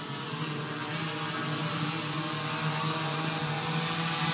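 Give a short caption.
DJI F550 hexacopter's electric motors and propellers humming as it hovers.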